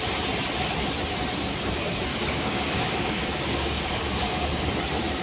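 Steady engine drone and road noise heard from inside a bus driving on a wet, rain-soaked road, with heavy rain on the windscreen.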